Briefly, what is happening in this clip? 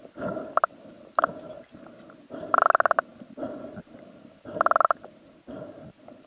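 Water sloshing, splashing and gurgling heard from just under the surface through an underwater camera, with scattered knocks.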